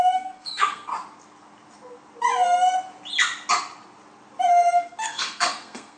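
A young macaque crying: three whining calls of under a second each, the middle one bending up and down in pitch, with short sharp cries in between.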